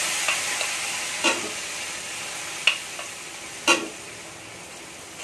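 Boiled peas hitting hot oil and turmeric in a steel kadai, sizzling hard at first and then dying down. A metal ladle knocks sharply against the pots about five times as more peas are scooped in.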